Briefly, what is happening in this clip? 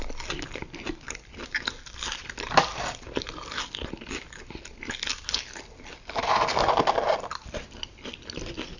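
Close-miked chewing and crunching of McDonald's french fries.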